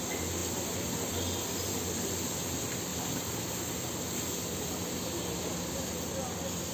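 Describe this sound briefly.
Chole (chickpeas with onions and tomatoes) sizzling on a large hot tawa, a steady hiss under background voices.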